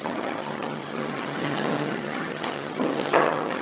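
Pews and clothing rustling, with a sharper wooden knock about three seconds in, as a congregation sits down in a church.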